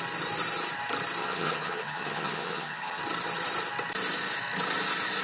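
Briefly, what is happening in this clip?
Wood lathe turning a cylinder of stacked wooden discs, a steel turning tool scraping and peeling shavings off the spinning wood. It makes a loud, rough hiss, broken by many short breaks as the tool bites and eases off.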